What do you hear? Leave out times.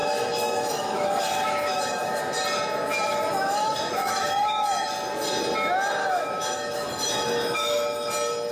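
Temple bells rung continuously for the aarti.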